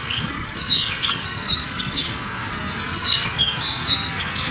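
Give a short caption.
Small birds chirping and singing over and over, quick high notes that slide downward, above a steady low rumble.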